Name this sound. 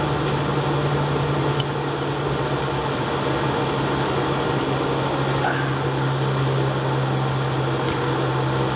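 blower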